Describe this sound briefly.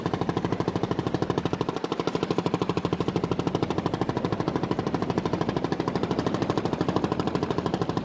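A boat engine running steadily, a low drone with a rapid, even beat that does not change.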